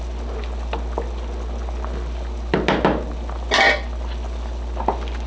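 Wooden spoon stirring beans in a pot of boiling broth, with a couple of sharp knocks and then a louder clatter about three to four seconds in, and one more knock near the end, over a steady low hum.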